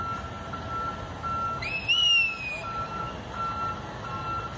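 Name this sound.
reversing beeper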